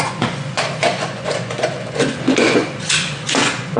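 Kitchen handling sounds on a wooden countertop: a string of light knocks and clinks as a small glass bowl is set down and seasoning containers are picked up, the loudest about two and a half seconds in, over a low steady hum.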